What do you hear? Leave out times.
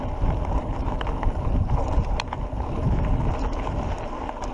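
Mountain bike rolling along a dirt road, its tyre and drivetrain noise under gusty wind buffeting the microphone, with a few light clicks from bumps.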